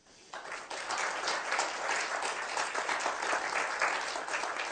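An audience applauding, starting about half a second in after a near-silent pause and going on steadily.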